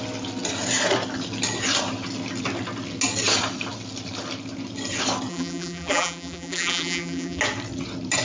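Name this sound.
stirring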